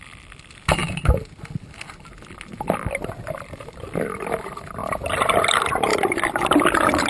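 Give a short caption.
Underwater water noise heard through a GoPro housing as a freediver swims along a reef.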